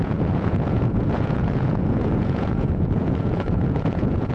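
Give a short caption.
Honda CB1000R's inline-four engine running at a steady highway cruise under heavy wind rush on the microphone.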